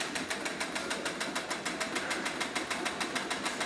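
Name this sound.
stationary engine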